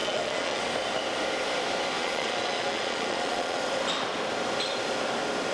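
New York City Subway R142 train pulling into the station: a steady loud rumble of wheels on the rails, with high-pitched metallic whining and squealing over it.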